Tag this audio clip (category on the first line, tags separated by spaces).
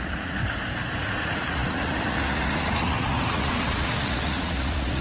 Soundscapes > Urban
car vehicle traffic